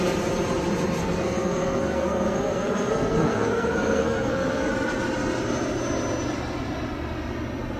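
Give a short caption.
FMS Super Scorpion RC jet's 90mm electric ducted fan whining steadily as the model flies overhead.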